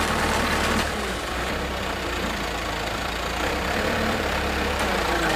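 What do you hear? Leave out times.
Backhoe loader's diesel engine running steadily as its concrete mixer bucket discharges wet concrete into a concrete skip, the engine note shifting a little in pitch.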